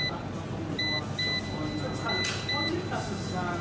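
Solar inverter's touch-panel keys beeping as they are pressed: about five short, high, single-pitched beeps, some in quick pairs, as the settings menu is stepped through. A low steady hum runs underneath.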